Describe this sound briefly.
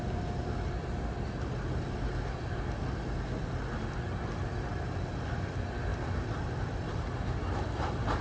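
Loaded or empty coal hopper cars of a freight train rolling past with a steady low rumble.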